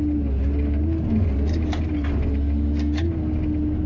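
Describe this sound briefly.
Excavator's diesel engine and hydraulics running steadily under load with a constant hum, as its hydraulic pulverizer crushes reinforced concrete. Many sharp cracks and snaps of breaking concrete are scattered throughout.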